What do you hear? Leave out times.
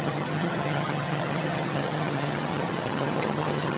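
Roadside street ambience: steady traffic noise with faint background voices.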